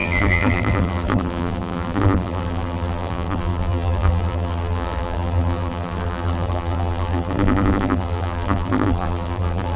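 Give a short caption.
Outdoor ambience on a river: wind rumbling on the microphone.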